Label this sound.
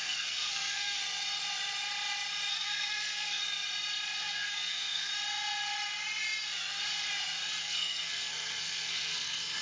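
hole saw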